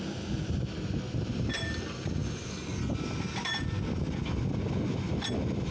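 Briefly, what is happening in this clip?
Steady low rumble of heavy diesel machinery, a dump truck and a tracked excavator, running at a construction site, with wind buffeting the microphone.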